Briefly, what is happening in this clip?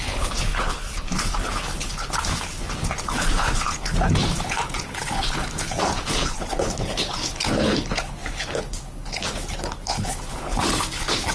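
A German Shepherd mix chewing, licking and gnawing at a piece of raw monkfish, making irregular wet smacks and clicks of its mouth and teeth.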